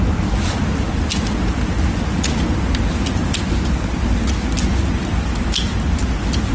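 Steady low rumble with irregular small sharp clicks from close hand work on the shelter, the loudest click about five and a half seconds in.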